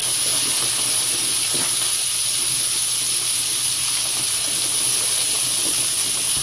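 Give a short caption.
Sliced smoked sausage sizzling steadily in butter and grease in a nonstick skillet, with a few light clicks as a spoon and fork turn the slices against the pan.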